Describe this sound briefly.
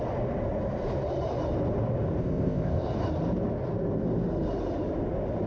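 Pacific National freight train wagons rolling directly over the track: a loud rumble with a regular clatter of wheels on the rail.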